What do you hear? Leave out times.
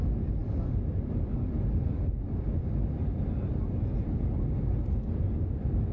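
Steady low cabin noise inside an Airbus A320neo on its landing approach: CFM LEAP-1A turbofan and airflow noise heard through the cabin wall beside the wing.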